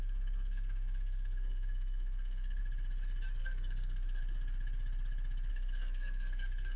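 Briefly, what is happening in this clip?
Engine of a motorized outrigger boat running steadily while the boat is under way.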